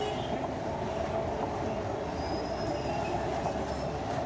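Steady road noise of a motorcycle riding through city traffic: the engine running under a constant rush of wind buffeting the microphone.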